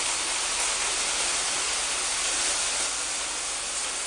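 Steady, dense hiss-like clatter and low hum of a rotary .22 LR cartridge crimping machine running, crimping cases onto bullets and rolling the cannelure knurl.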